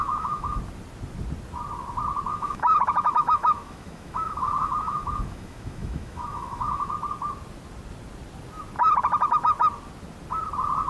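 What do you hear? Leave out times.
Zebra dove (perkutut) cooing.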